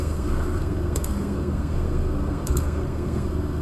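Computer mouse clicks: two quick double clicks about a second and a half apart, over a low steady hum.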